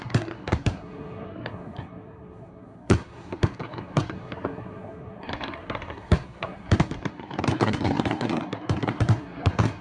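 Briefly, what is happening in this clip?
Fireworks display: a long run of irregular, overlapping bangs.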